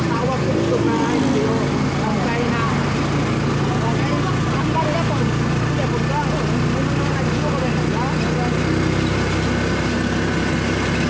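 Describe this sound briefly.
Motorcycle engine running steadily while riding along a road, with wind rushing over the phone's microphone.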